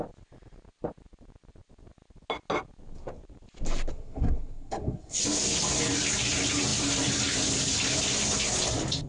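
Kitchen tap running for about four seconds, water rushing into a sink, after a few light knocks and clicks.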